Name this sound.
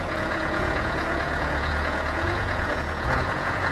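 vehicle engine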